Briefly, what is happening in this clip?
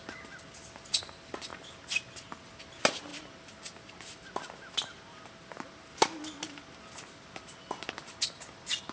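Tennis rally on a hard court.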